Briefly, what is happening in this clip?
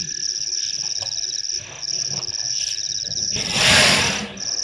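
A steady night chorus of frogs and insects, with one shrill high band and a lower continuous trill.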